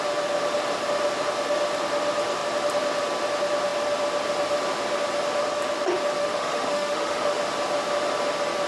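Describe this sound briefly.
Steady hiss and hum of TIG welding equipment running while stainless steel spoons are tack-welded.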